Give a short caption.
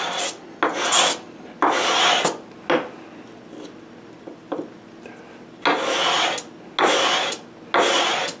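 Sandpaper on a wooden block rubbed along a thin strip of veneer stringing, stroke by stroke.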